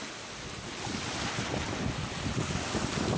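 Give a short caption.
Waves washing against the shore.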